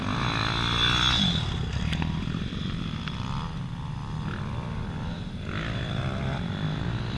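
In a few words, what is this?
dirt bike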